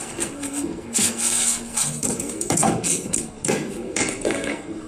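A cat's paws rustling and crinkling a sheet of paper on a microwave oven's top, with a string of light taps and clicks and a short rustle about a second in.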